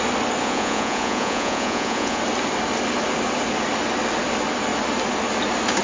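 Steady, even background hiss of room noise with no distinct sounds, and one faint click near the end.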